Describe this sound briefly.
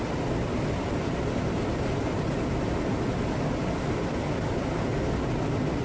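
Small waterfall pouring into a rock pool: a steady, even rushing of falling water.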